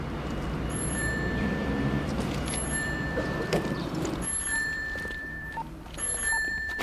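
A bicycle bell ringing four times, each a high ring held for under a second, roughly two seconds apart, over a steady background hum of the street.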